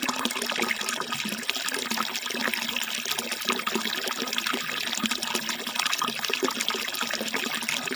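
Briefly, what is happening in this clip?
A steady stream of water pouring from a bamboo spout and splashing into a shallow pool.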